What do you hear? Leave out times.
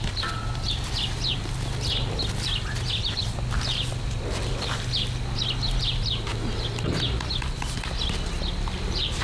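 Short high chirps repeat evenly throughout.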